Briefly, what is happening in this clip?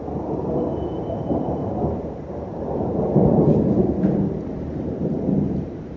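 Rolling thunder.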